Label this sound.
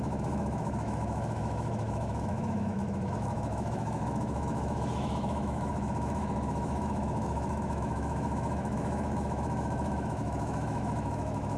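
truck engine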